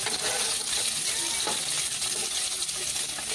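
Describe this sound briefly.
Chopped aromatics sizzling in oil in a nonstick frying pan, stirred with a spatula that scrapes and taps against the pan.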